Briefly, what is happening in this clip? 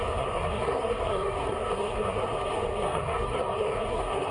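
Steady rush of wind over a bike-mounted camera's microphone, with tyre noise on asphalt, from a road bike riding at speed.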